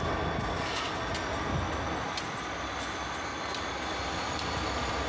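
Diesel freight locomotives running: a steady low engine rumble with a thin high whine above it and a few faint clicks.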